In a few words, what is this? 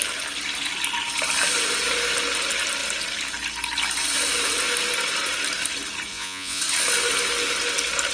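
tap water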